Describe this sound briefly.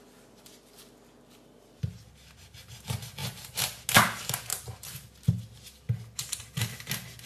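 Plastic cling film crinkling and rustling in sharp crackles as gloved hands stretch it over a steel bowl.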